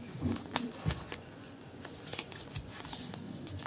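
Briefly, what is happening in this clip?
Thin paper leaflets rustling and crinkling as they are handled and flipped, with several sharp paper snaps scattered through.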